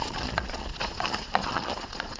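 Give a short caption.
Canyon Strive enduro mountain bike descending a rocky dirt trail: tyres rolling and skidding over dirt and stones with a steady rumble, the bike rattling with scattered clicks and knocks over the rocks, and wind buffeting the microphone.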